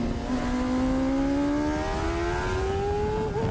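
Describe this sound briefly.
Sport motorcycle engine heard from onboard, running hard at high revs, around 11,000 to 12,000 rpm.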